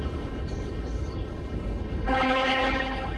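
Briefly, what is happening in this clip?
Steady low rumble of street traffic.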